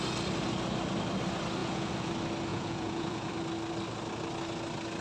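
A steady engine hum, as of a vehicle idling, over a noisy background; it eases off slightly towards the end.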